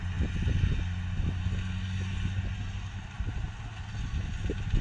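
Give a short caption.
Steady, even diesel engine drone of a rice combine harvester working in the field, with wind buffeting the microphone in irregular low thumps.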